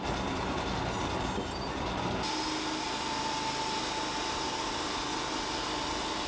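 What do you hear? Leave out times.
Wood-Mizer portable bandsaw mill running, its band blade cutting lengthwise through a burnt log.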